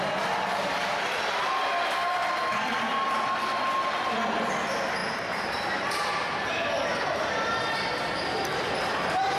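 Basketball game sound in a large, echoing gymnasium: a ball bouncing on the hardwood court amid steady crowd and player voices and shouts.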